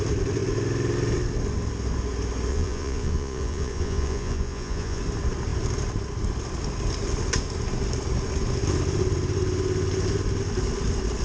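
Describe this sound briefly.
Adventure motorcycle engine running steadily under way on a trail, its note rising and falling a little with the throttle.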